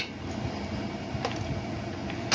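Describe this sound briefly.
Light metallic clicks and scrapes of a spark plug wrench being fitted onto a chainsaw's spark plug: a few single clicks.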